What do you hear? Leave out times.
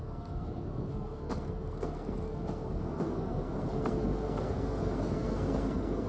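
A freight train hauled by an ET42 electric locomotive passing close by, its loaded open coal wagons rolling past with a steady rumble and repeated wheel clicks.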